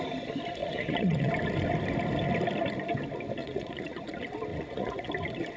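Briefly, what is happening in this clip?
Underwater sound through a camera housing: a low water rumble.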